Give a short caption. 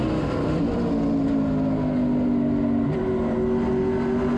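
A Sportsman late model's V8 race engine, heard from inside the car at racing speed.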